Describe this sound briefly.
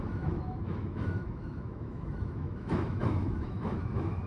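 Inside a JR Joban Line commuter train pulling into its terminal: a steady rumble of the running train, broken by several heavy knocks as the wheels cross rail joints and points.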